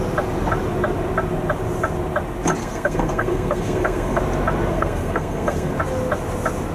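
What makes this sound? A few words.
turn signal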